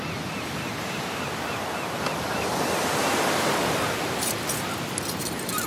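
Ocean surf washing in steadily, one wave swelling up about three seconds in. Faint high chirps repeat about four times a second through the first two seconds, and light clicks sound near the end.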